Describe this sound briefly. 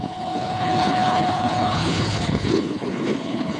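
Distant Claas Jaguar forage harvester and John Deere tractor running across the field.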